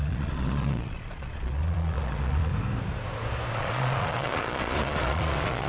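Off-road 4x4's engine revving hard under load as it climbs an obstacle in mud, its pitch rising and falling. A rushing noise builds from about halfway through.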